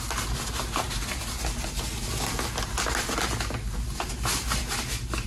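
Ajax powdered cleanser and Tide powdered laundry detergent sprinkled onto thick soap foam, making a dense run of small irregular crackles and ticks that is busiest about halfway through.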